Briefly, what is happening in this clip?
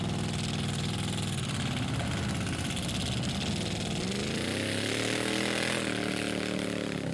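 Lifted 4x4 mud trucks' engines revving hard under load as they drive through a mud pit, pitch climbing and falling again and again.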